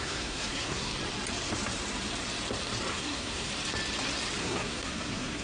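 Bacon frying in a pan, a steady sizzling hiss, with a few light clicks and taps of a spatula handling the food.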